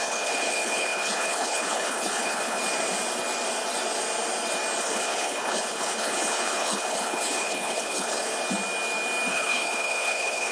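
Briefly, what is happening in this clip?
Bissell wet-extraction upholstery cleaner running steadily, sucking dirty water out of velvet sofa cushions, with a steady high whine from its motor.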